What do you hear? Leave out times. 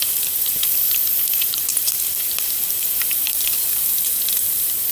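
Bacon frying in a small pan, nearly crisp: a steady high sizzling hiss with frequent short crackling pops, a few of them sharper and louder.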